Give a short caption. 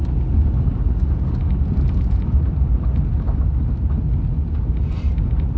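Inside a vehicle's cabin while driving slowly on a gravel road: steady low rumble of engine and tyres on the gravel.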